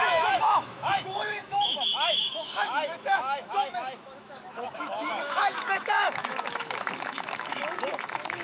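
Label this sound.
whistle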